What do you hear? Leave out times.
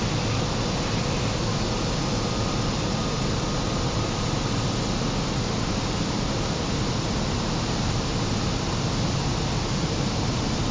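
Steady rushing noise with a faint constant whine underneath, inside the machine room of an E 94 electric locomotive under way.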